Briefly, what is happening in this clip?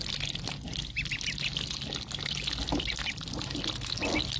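A flock of ducklings peeping continuously, many short high-pitched calls overlapping, as they drink and dabble at a shallow basin of water.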